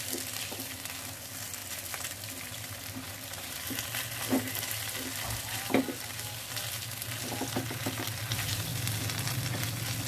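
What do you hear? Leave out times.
Corned beef and chopped onions sizzling in hot oil in a nonstick frying pan, stirred with a silicone spatula that scrapes and taps against the pan now and then.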